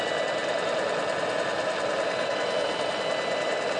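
Graco Magnum ProX17 airless sprayer's electric motor and piston pump running steadily, with a high whine over the mechanical hum, as it primes by drawing water through its suction hose.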